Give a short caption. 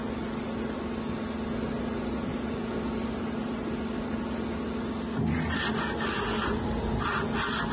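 Wood dowel sanding machine running with a steady motor hum.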